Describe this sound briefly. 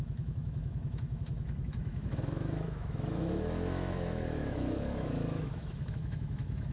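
Honda Rubicon ATV's single-cylinder engine running under way, revving up and easing off again several times as the quad works along a rough, muddy trail.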